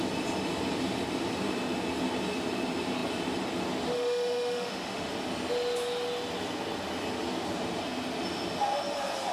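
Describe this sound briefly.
An H0-scale model train running on the layout.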